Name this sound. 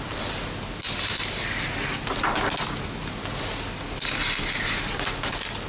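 paper pages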